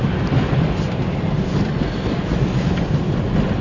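Steady low road and tyre noise with engine hum, heard inside the cabin of a 2018 Toyota RAV4 driving on a wet, broken road.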